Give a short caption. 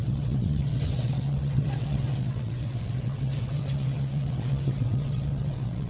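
Steady low hum of a large passenger motor ship's engines running, over a faint rumbling wash.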